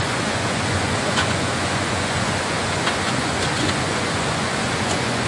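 Steady rushing of flowing stream water, with a few faint ticks.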